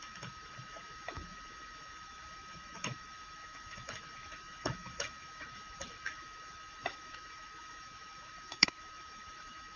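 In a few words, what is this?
keyboard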